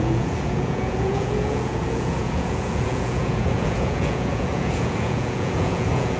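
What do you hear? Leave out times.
Interior of a Seibu 2000 series electric train pulling away under field-chopper control.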